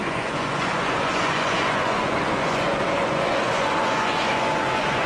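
Airbus A320's CFM56 turbofan engines running at low power as the jet rolls slowly along the runway: a steady rush with faint, thin whining tones.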